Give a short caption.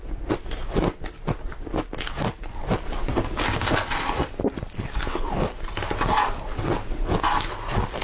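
Frozen shaved ice being bitten and chewed: a dense, continuous stream of sharp crunches and crackles.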